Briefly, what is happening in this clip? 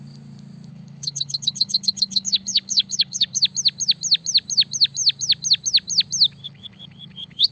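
White-headed munia singing canary-style rolling trills.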